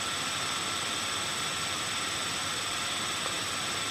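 Steady hiss with a faint high-pitched whine: the recording's background noise, with nothing else sounding.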